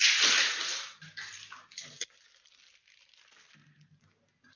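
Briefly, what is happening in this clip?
Rustling and scraping of a person getting up and moving away from a desk microphone.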